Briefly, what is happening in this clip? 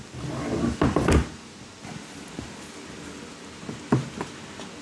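Handling of a paper gift bag and cardboard gift boxes: irregular rustling and scraping, with several sharp knocks and thunks as the boxes are picked up and set down.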